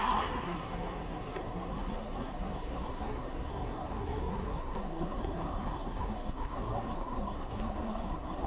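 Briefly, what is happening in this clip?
Steady low road and engine rumble inside a moving car's cabin, picked up by a dashcam behind the windscreen.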